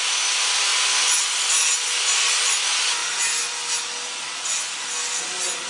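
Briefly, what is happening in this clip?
Angle grinder cutting through steel roll-cage tubing: a loud, steady grinding hiss over the motor's whine.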